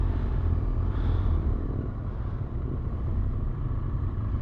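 BMW R1200GS motorcycle's boxer-twin engine running steadily at a low road speed, a low rumble that eases off slightly about two seconds in.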